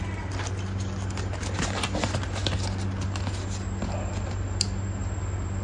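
Light handling noise from a boxed Kai multi-purpose opener being taken out of its packaging: scattered small clicks and taps over a steady low hum.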